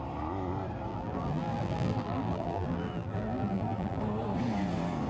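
Sidecar motocross outfits' engines revving hard, their pitch rising and falling with the throttle.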